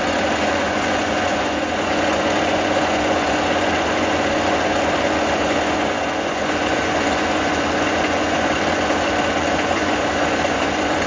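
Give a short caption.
Elna Stella TSP electric sewing machine running steadily, its motor and needle mechanism stitching zigzag and decorative stitches through fabric.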